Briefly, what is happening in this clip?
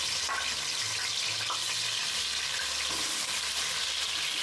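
Chopped onions sizzling in hot ghee in an aluminium karahi, stirred with a wooden spatula that knocks against the pan a few times.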